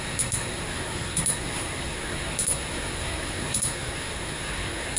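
Computer mouse clicking, five faint separate clicks about once a second, each a quick double tick of press and release, over low room hiss.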